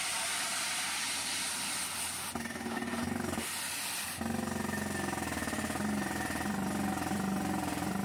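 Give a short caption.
Truck-mounted borewell drilling rig running loud and steady as its rod drills into the ground, the engine's low drone mixed with the rapid hammering of the drill.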